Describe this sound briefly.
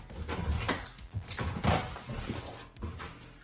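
Cardboard shipping box being opened by hand: irregular scraping and rustling of cardboard and tape.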